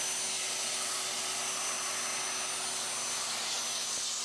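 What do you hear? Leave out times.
Vacuum cleaner motor running steadily with a steady whine.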